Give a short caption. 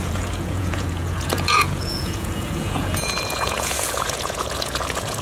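A spoon stirring and scraping chicken curry in a large aluminium pot.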